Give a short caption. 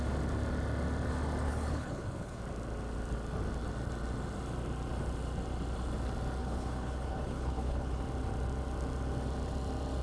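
Motorcycle engine running while riding.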